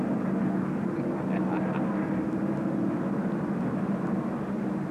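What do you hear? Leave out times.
Field of NASCAR Winston Cup stock cars' V8 engines running at speed on the track, a steady blended engine drone.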